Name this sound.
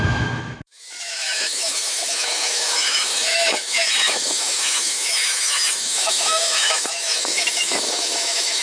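power tool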